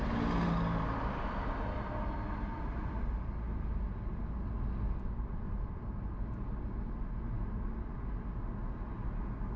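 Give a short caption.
Steady road noise of a moving car heard from inside the cabin: tyre and engine rumble.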